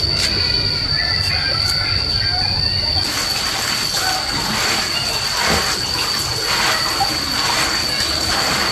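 A steady high-pitched whine throughout; about a third of the way in, water starts splashing and trickling in short repeated pulses.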